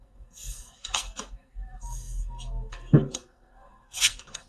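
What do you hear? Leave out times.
Playing cards being slid across and laid down on a tabletop: soft swishes and a few sharp snaps.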